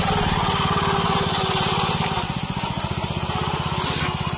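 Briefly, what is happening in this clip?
Honda single-cylinder petrol engine of a Yavuz 300 two-wheel tractor running steadily while hauling a trailer loaded with firewood logs.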